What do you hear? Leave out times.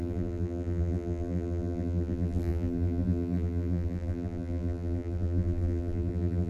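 Steady low engine and road rumble of a moving car, heard from inside its cabin.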